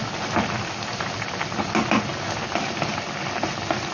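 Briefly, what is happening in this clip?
Shin Ramyun noodles and sliced onion boiling in a wok of water, a steady bubbling broken by knocks of a spatula against the pan.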